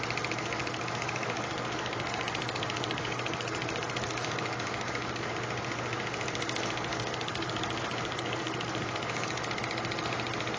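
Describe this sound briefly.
16mm film projector running: a steady, rapid mechanical clatter of the film transport over a constant motor hum.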